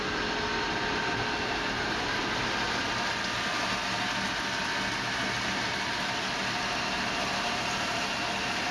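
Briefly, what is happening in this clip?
Mori-Say TM 262 CNC multi-spindle lathe running while machining.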